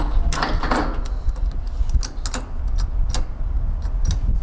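Scattered sharp metallic clicks and clinks at a semi truck's fuel tank during diesel fuelling, over a steady low rumble.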